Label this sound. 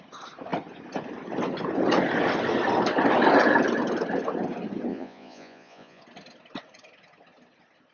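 diesel locomotive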